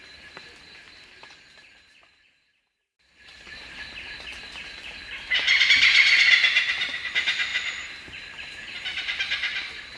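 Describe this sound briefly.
Oriental pied hornbill calling: rapid series of loud, sharp cackling 'kak-kak-kak' notes.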